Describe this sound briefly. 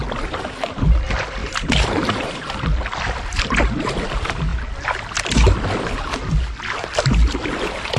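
Kayak paddle strokes on calm river water: the blades dip and splash in a steady rhythm, with water dripping between strokes.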